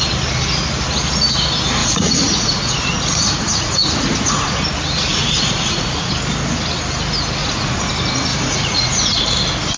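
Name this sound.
songbird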